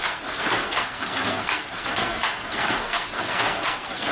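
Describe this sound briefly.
Power loom weaving wool cloth: a steady, rhythmic clatter of the shuttle being thrown and the reed beating up each pick.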